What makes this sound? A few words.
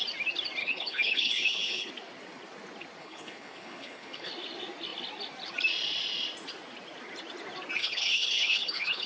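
animal call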